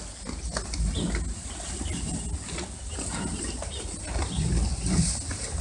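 Corriedale and Finn sheep eating hay at a feeder: irregular rustling of hay and crunching as they pull and chew.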